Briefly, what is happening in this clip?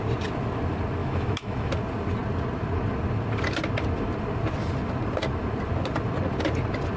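Hard plastic parts of a Combi microwave sterilizer case clicking and knocking as its rack and lid are handled and fitted together. The clicks are scattered.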